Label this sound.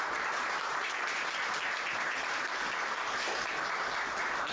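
audience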